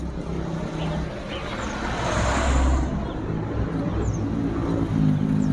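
A motor vehicle engine running close by. Its noise swells and fades about halfway through, and a steadier engine hum grows stronger near the end.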